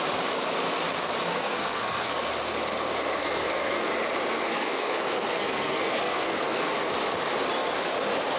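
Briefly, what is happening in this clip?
Model trains rolling along the layout's metal track close by: a steady, even rumble of wheels on rails.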